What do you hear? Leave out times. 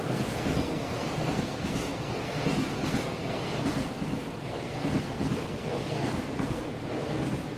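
JR Freight EF66 electric locomotive approaching and running through at speed.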